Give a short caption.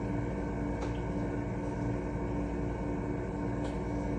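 Steady electrical hum made of one strong tone with several fainter ones over a low drone, running unchanged, with a few faint ticks.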